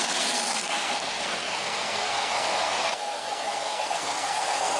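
Model Pendolino train running on the layout track: a steady electric-motor whir with wheel rumble. The sound changes abruptly a little over halfway through, losing some of its hiss.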